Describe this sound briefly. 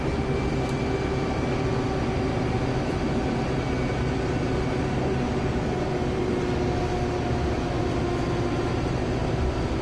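Scania K280UB city bus heard from inside the cabin while it travels at steady speed: a constant drone from its rear-mounted engine, with road and tyre noise and a few faint whining tones that slowly drift down in pitch.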